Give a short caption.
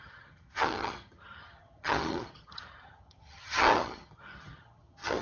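A woman blowing up a latex party balloon by mouth.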